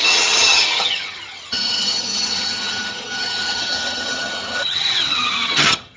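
Power drill running in two trigger pulls, a short one then one of about three seconds, each whine falling away as the motor winds down, followed by two brief bursts near the end.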